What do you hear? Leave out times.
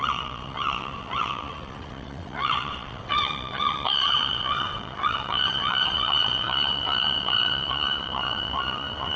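Gulls calling.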